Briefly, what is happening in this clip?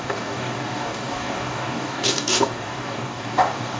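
Irregular sharp clicks and taps of a kitchen knife on a wooden cutting board and snow crab shell pieces as the legs are trimmed, in several short clusters, over a steady background hum.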